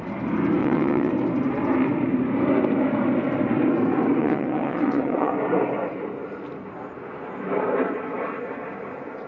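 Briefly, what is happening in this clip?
Military fighter jet flying past overhead: a loud, continuous jet roar.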